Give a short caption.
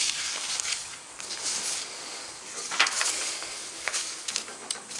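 Loose sheets of paper rustling and being shuffled on a desk, in uneven bursts, with a few sharp knocks as they are set down.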